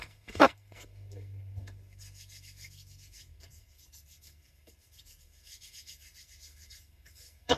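Handling noise: a loud knock about half a second in as the camera is set in place, then soft rubbing and scratching as things are handled at a desk, and another knock near the end.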